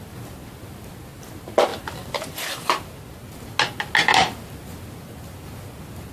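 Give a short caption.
Hard plastic stamping supplies, clear acrylic stamp blocks and an ink pad case, being handled and set down on a glass desktop. They give a scatter of short sharp clacks.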